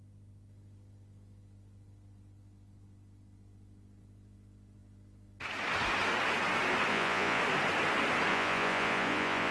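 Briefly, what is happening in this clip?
A faint, steady hum.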